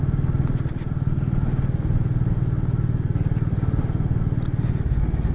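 Royal Enfield Meteor 350's single-cylinder engine running steadily at low speed as the motorcycle rides over cobbles.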